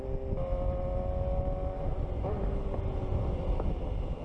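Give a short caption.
Suzuki GSX-R 600's inline-four engine running on the road under heavy wind noise.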